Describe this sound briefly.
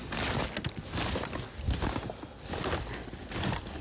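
Footsteps crunching through deep snow in uneven steps, with a plastic bag and a paper bag rustling against the handheld phone.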